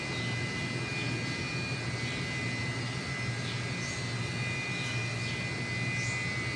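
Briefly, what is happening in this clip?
Steady machine hum with a low drone and two thin high whining tones, unchanging throughout, with short high chirps coming and going over it.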